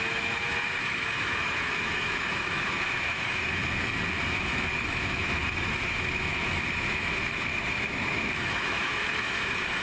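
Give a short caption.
Sport motorcycle engine running at speed, its pitch rising and falling several times with the throttle and gear changes, under a steady rush of wind over the microphone.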